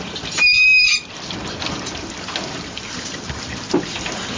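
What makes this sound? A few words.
mink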